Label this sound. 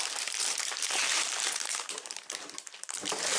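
plastic bag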